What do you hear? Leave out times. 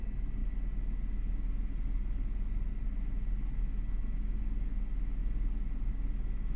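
Steady cabin noise of an Airbus H125 (AS350 B3e) helicopter in level flight: a heavy, even rumble with a steady hum and a faint thin high whine running through it.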